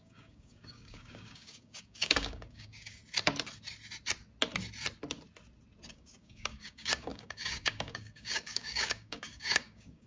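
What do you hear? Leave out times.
Carving knife shaving thin wooden strips by hand: runs of short, dry scraping strokes in groups, with pauses between them.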